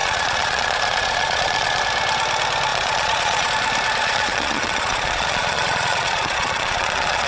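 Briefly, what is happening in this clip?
Ural sidecar motorcycle's air-cooled flat-twin engine running steadily at low road speed.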